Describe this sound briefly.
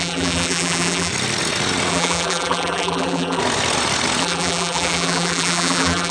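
Walk-behind gasoline lawn mower running steadily while cutting grass.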